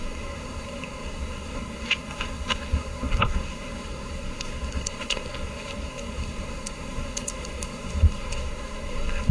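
Hands handling wiring, a plastic connector and a hand tool in a car's engine bay: scattered light clicks and ticks, with a sharper knock about three and a half seconds in and duller bumps near the end.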